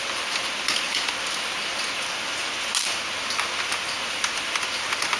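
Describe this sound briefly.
Irregular light clicks and taps as small screws are removed from a laptop's plastic bottom case and handled, some single, some in quick clusters, over a steady background hiss.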